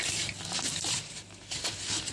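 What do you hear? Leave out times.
A small soy sauce bottle being worked open by hand: irregular small clicks, crinkles and scrapes of the cap and its seal.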